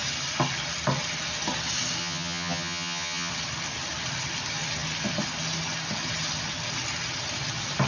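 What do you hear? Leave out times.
Egg tofu, sausage and vegetables sizzling steadily in a nonstick frying pan while a wooden spatula stirs them. A few sharp clacks of the spatula on the pan.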